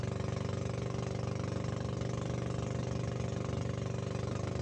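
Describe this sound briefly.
Motorized outrigger boat's engine running steadily under way, at an even, unchanging pitch.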